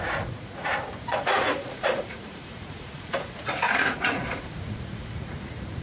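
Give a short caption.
Thin aluminum siding sheet being slid into and bent on a portable siding brake: several bursts of metallic rattling and scraping.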